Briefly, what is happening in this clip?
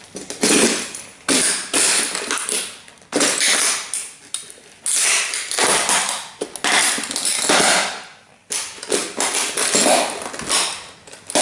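Chunky-soled platform boots pressing down on and stomping a model Bugatti toy car, its body cracking and creaking under the weight and broken pieces rattling. It comes in irregular bursts with short pauses between them.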